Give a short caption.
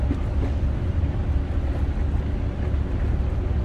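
Boat's engine running steadily as the boat motors out of a river lock.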